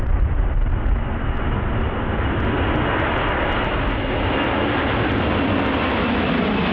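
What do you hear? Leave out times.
Boeing 747-400's four General Electric CF6 turbofans at take-off power.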